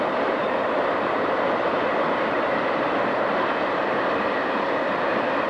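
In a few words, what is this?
train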